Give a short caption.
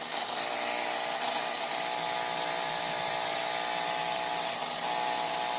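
Handheld rotary tool with a small cutoff disc spinning at high speed and cutting into an aluminium housing cover: a steady high whine with a hissing grind.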